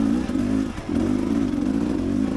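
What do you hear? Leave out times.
Dirt bike engine running under load, its revs rising and falling over and over as the throttle is worked.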